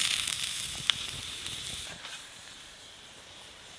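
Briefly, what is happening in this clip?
Rockfish and shrimp sizzling on a small grill over a wood fire, with a few sharp clicks.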